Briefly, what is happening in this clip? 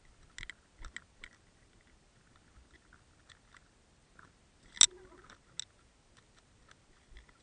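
Scattered sharp clicks and taps picked up underwater through a camera's waterproof housing, over a faint steady hiss.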